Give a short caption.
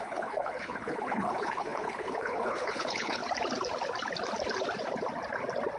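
Steady rush of a shallow stream and the small waterfall feeding it, with feet splashing as they wade through ankle-deep water.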